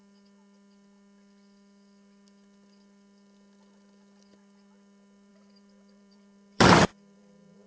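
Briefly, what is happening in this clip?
Steady electrical hum, a low tone with fainter overtones.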